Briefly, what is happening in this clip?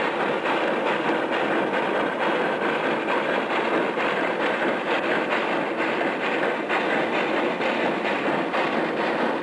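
Steam locomotive working hard up a grade, its exhaust beating in a quick, even rhythm of chuffs with steam hiss.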